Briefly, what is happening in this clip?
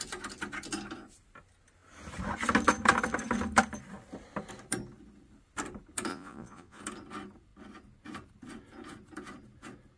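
Hand work on a Navien tankless water heater during a heat exchanger replacement: irregular scraping, rubbing and sharp clicks of tools and parts being handled, coming in bursts with pauses between.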